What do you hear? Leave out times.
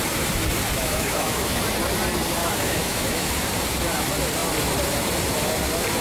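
Trevi Fountain's cascades pouring over the travertine rocks into the basin: a steady, unbroken rush of falling water, with indistinct chatter of voices underneath.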